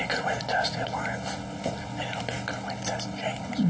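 A man whispering, with a short voiced word just before the end.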